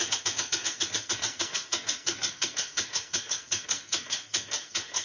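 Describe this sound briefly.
Model Stuart beam engine running on compressed air.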